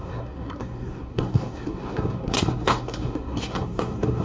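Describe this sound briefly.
Cardboard boxes of trading cards being handled and opened by hand: cardboard rustling and scraping, with irregular sharp taps and knocks as boxes are pulled apart and set on the table.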